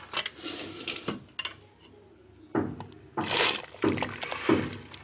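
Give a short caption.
Cookware being handled at a pot of broth.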